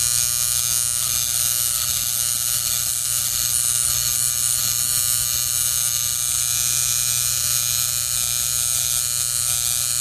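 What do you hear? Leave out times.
Electric hair trimmer buzzing steadily as it edges the hairline and temple for a line-up.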